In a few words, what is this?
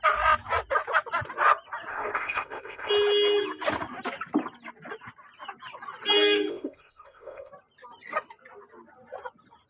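chicken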